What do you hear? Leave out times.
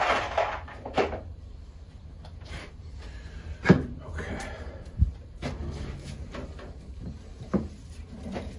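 Scattered small clicks and snips of hand tools on thin thermostat wire, with rustling of gloved hands handling the wires and connectors.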